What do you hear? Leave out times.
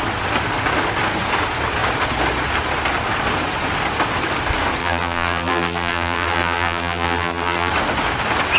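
Steady rushing outdoor background noise at an even level, with a few faint, short, high notes scattered through it.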